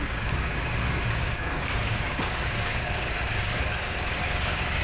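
A vehicle engine idling steadily, a low continuous hum.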